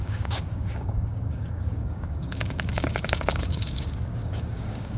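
Small metal jingling, rapid light clinks about two and a half seconds in and lasting about a second: a dog's leash clip and harness hardware rattling as the dog moves. A steady low rumble runs underneath.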